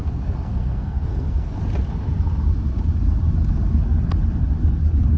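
Car driving slowly, heard from inside the cabin: a steady low rumble of road and engine noise. A faint click about four seconds in.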